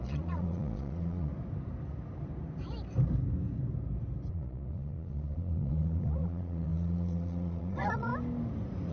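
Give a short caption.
Steady drone of a car's tyres and engine heard from inside the cabin while driving, with a person's voice rising and falling over it now and then.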